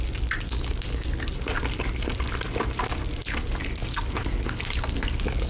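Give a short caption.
Close-miked wet mouth sounds of eating a jello popsicle: a dense run of sticky clicks and smacks as it is bitten and chewed.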